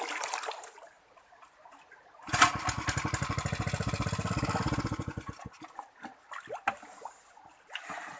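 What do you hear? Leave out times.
Water trickling and splashing over mud.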